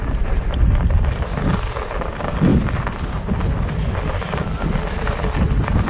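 Steady riding noise from a Xiaomi M365 Pro 2 electric scooter ploughing through dry powder snow: wind rumbling on the microphone over the tyres' noise in the snow.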